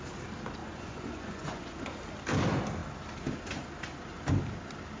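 Minivan doors being shut: a longer thud about two and a half seconds in and a sharp, low thud about two seconds later, over a steady outdoor background.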